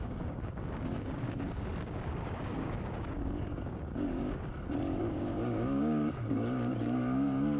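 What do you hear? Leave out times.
Motocross bike engine running hard, its pitch rising and falling again and again as the throttle is worked.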